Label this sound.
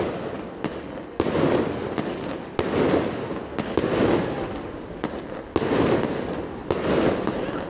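fireworks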